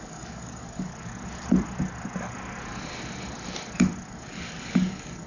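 A few short, sharp clicks and taps from hands working at the wired branches and trunk of a juniper bonsai, the two loudest about one and a half and three and a half seconds in, over a faint steady hiss.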